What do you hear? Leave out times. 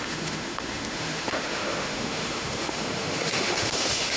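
Footsteps shuffling and crunching through deep fresh snow, a steady noise broken by a handful of sharp clicks and knocks.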